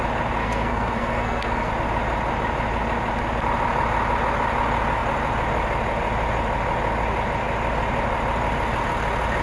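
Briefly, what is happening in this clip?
Heavy engine idling steadily, with a constant low rumble and a steady whine.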